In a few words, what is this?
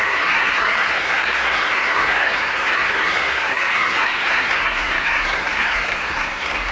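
audience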